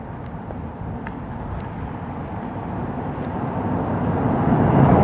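A motor vehicle approaching, its noise growing steadily louder over about five seconds.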